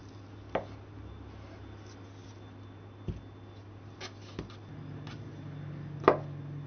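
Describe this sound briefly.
Kitchen knife cutting a steamed sweet potato on a wooden cutting board: about six separate cuts, each ending in a knock of the blade on the board.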